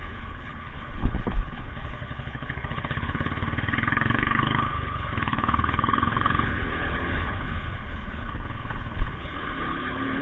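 Motorcycles ridden slowly at low revs: the KTM 125's single-cylinder engine carrying the camera, with the Bullet 350 running close alongside. The engine noise swells into a pulsing beat between about three and six seconds in, and there is a short knock about a second in.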